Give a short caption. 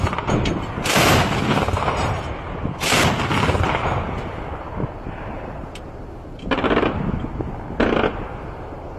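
A heavy mounted automatic gun firing short bursts at close range.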